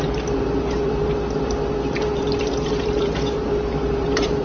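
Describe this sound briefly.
Tongs serving creamy shrimp alfredo and broccoli onto a plate: scattered light clicks and soft wet sounds, over a steady hum.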